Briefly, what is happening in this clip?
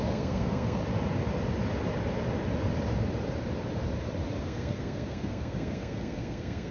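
Sea surf breaking and washing against a rocky breakwater, a continuous rushing that rises and falls slightly, with wind buffeting the microphone.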